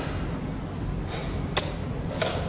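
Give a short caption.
Wooden chess pieces being set down and a chess clock being pressed during a fast blitz game.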